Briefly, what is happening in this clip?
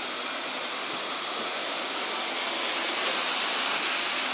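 CAT Urbos 3 tram running past close by on wet street track.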